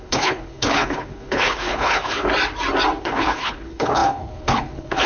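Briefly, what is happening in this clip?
A metal utensil stirring and scraping thick cream sauce in a pan: irregular rasping strokes with a few sharp clinks of metal against the pan.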